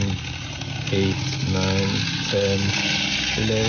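Small electric motor and wheels of a Bachmann N scale Brill trolley running around the track at four volts, a steady high hiss. A voice makes about five short, drawn-out sounds over it.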